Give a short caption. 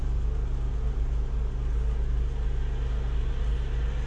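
Solaris Urbino 18 articulated city bus under way.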